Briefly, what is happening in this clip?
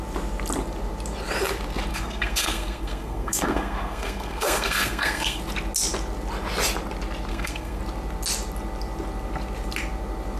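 Close-up eating sounds of a ripe East Indian mango bitten into whole: scattered wet bites, clicks and squishes of the juicy flesh and skin at the mouth, with a faint steady hum underneath.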